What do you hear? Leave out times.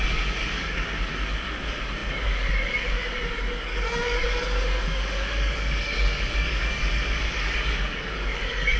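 Electric go-kart motor whining.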